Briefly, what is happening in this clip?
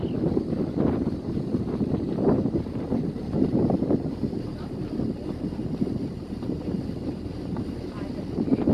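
Indistinct voices of people talking, with wind on the microphone.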